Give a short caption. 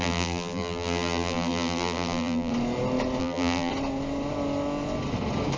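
BMW M3 rally car's engine heard from inside the cabin, revving hard and dropping back again and again as it accelerates, shifts and slows on a gravel stage, with steady tyre and gravel noise underneath.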